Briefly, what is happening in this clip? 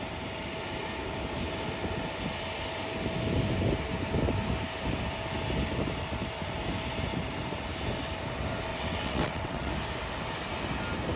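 Jet engine noise from a Lufthansa Boeing 747-8's four GEnx turbofans as the jumbo jet lands and rolls out.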